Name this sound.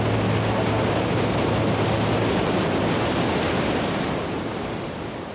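noise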